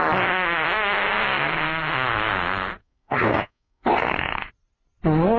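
Fart sounds: one long fart of about three seconds with a wavering pitch, then three short ones.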